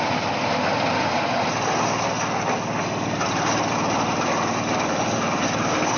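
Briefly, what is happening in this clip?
Corn husker-sheller running under load, powered by a Kubota 8.5 HP single-cylinder diesel engine: a steady engine drone mixed with the dense rattle of husked cobs being threshed and kernels striking the machine.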